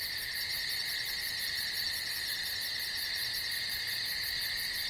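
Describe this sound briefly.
Steady chorus of night insects: a shrill, even drone in several high pitches with a fast pulsing on top.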